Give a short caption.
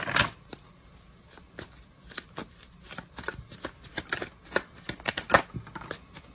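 A tarot deck being shuffled by hand, overhand: an irregular patter of cards sliding and slapping against each other.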